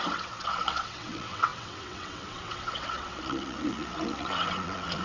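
Swimming-pool water lapping and gurgling, with small drips and splashes, as a swimmer in a snorkel mask moves through it.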